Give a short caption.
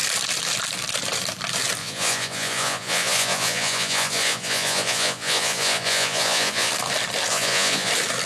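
Crinkling and rustling of a sleeve of saltine crackers being opened and handled as crackers are drawn out.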